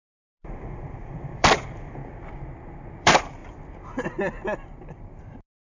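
Two shotgun shots about a second and a half apart, fired from inside a car through the open side window, over a steady low rumble in the car.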